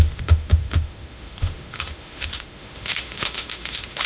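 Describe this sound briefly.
Clear plastic stationery sleeves crinkling and rustling in irregular bursts as packs of memo pads and paper cards are handled and shuffled. A couple of stretches of dull low bumps come from the packs being moved against the desk.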